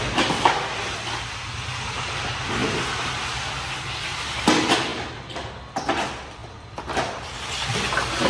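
Steady background noise with a low hum, broken by irregular sharp knocks and thuds, the loudest about four and a half seconds in.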